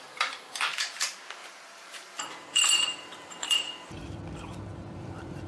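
Metal parts clinking and knocking against the housing of a ZF 16S 1820 TO truck gearbox as it is reassembled: a run of sharp taps, with the loudest pair of clinks, which ring briefly, near the middle. A steady low hum takes over from about four seconds in.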